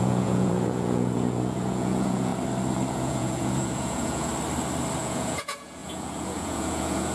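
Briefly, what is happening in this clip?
Diesel engine of a sand-laden Mitsubishi Canter dump truck running under load as it climbs a hill.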